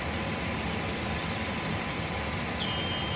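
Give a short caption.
Engine of a yellow work locomotive running steadily while it rolls along the track hauling flat wagons.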